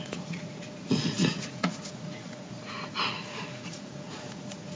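Hands swishing and brushing against each other and the sleeves during a hand routine, with a sharp light slap or click a little before two seconds, over a faint steady hum.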